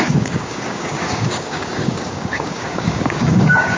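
Cattle hooves thudding and scuffing irregularly on soft sandy ground as a small herd walks. A short high steady tone sounds near the end.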